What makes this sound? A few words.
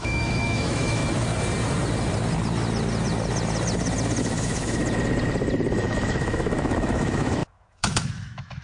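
gunfire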